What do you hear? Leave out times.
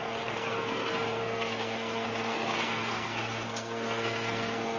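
Gas leaf blower running at high throttle: a steady engine whine under a rush of air that swells and fades as the nozzle is swept around.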